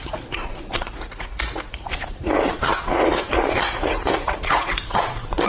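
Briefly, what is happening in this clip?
Close-miked chewing of crisp food, a dense run of short crunches, louder in a few stretches.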